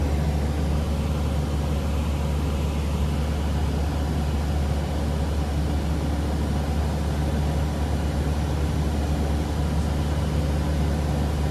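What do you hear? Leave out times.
Steady drone of a Cessna 172 Skyhawk's piston engine and propeller heard inside the cabin in flight, a low hum that holds an even pitch and level throughout.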